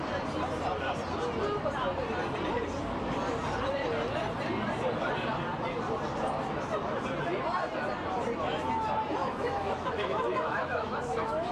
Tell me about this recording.
Muddling ourselves through all the other guests, we finally could catch some places in this open-air-cafe. The we ordered our drinks in this warm summernight.